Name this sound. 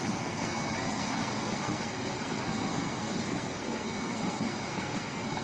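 passenger train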